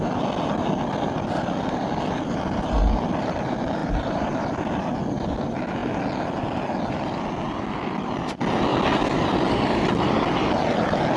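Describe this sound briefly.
Handheld butane blowtorch flame hissing steadily as it is played over wax crayons to melt them.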